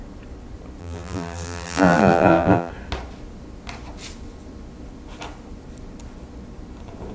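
Felt-tip pen faintly scratching across paper as a tail is inked in. About one and a half seconds in comes the loudest sound: a short voiced chuckle of four quick pulses, each falling in pitch.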